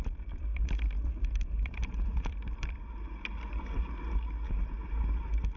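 Mountain bike riding a dirt singletrack trail: heavy wind rumble on the microphone over the tyres on dirt, with frequent sharp clicks and rattles from the bike over bumps.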